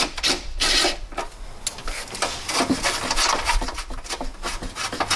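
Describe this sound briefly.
Hand tools being worked on the vehicle's parts: irregular runs of clicking and scraping strokes, with no steady motor running.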